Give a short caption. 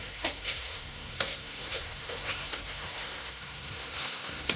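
Eggs sizzling in hot oil in a wok as a spatula scrambles them, with frequent irregular scraping and tapping strokes against the pan.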